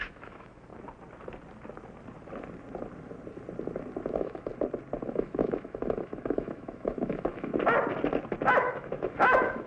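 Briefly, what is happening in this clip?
Horses galloping closer on dirt.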